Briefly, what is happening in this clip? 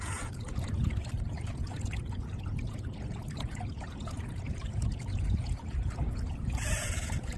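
Water trickling and lapping against a kayak's hull as it moves along under a trolling motor, over a steady low rumble, with a few brief clicks.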